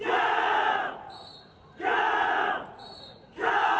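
A squad of commandos shouting a battle cry in unison with each strike of a punching drill: three loud group shouts, each under a second long, about 1.7 seconds apart. A short high tone sounds once between the first two shouts.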